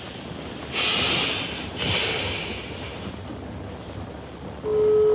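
Two heavy breaths out, about a second apart, then a phone's ringing tone: a steady single-pitch beep just above 400 Hz, like the German ringback tone, starting near the end as a call is placed.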